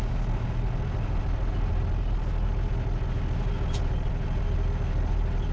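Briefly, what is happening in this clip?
The diesel engine of a 2007 Kenworth dump truck running steadily as the truck drives, a continuous low drone.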